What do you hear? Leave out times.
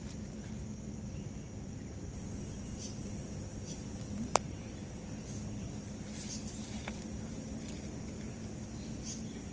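Insects chirring in a steady high band over a low hum.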